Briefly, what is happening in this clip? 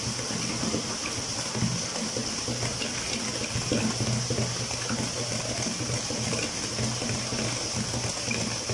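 Runny cake batter being stirred by hand in a plastic bowl: soft wet sloshing and squelching with small scattered ticks. A steady low hum and hiss run underneath.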